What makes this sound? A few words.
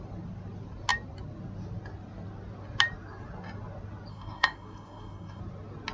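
ratchet wrench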